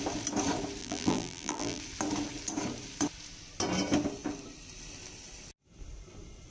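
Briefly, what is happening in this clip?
Diced potatoes sizzling in hot oil in an aluminium kadai while a perforated metal spoon scrapes and stirs them against the pan in repeated short strokes.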